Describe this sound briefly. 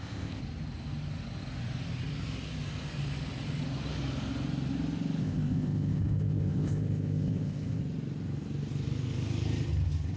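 Street traffic.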